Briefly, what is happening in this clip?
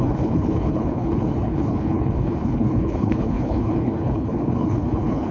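Steady cabin noise of a Boeing 737 MAX 9 on approach, heard from a window seat over the wing: the airflow and CFM LEAP-1B engines make a constant low noise, with a few faint steady tones above it.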